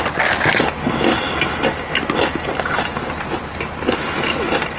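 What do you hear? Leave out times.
Close-up chewing of a Pizza Hut Gratin Hut Melt, a folded pizza with a crisp baked crust.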